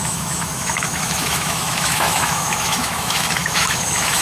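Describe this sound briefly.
Hands groping through shallow muddy water.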